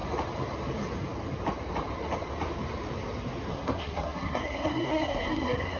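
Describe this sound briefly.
A Great Northern Class 387 electric multiple unit passing close by: its wheels rumble and click over the rails.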